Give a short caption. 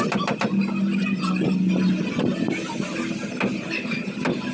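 Hammer blows on a wooden stud wall frame: irregular sharp strikes.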